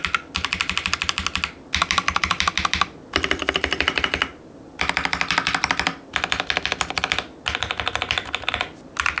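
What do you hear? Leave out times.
Typing on an MK870 mechanical keyboard built with tactile switches in a two-piece plastic case.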